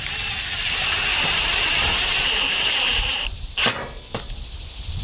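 A power tool cutting a ribbed metal roofing panel, running with a steady high whine and harsh rasp for about three seconds before it stops. Two sharp knocks follow, half a second apart.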